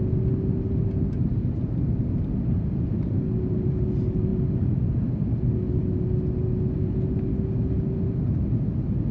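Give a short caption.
Steady cabin noise inside an Airbus A330-300 on approach to land, engine and airflow noise heard from a seat over the wing.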